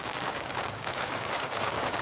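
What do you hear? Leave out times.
Potting soil pouring out of a plastic bag into a plastic bucket.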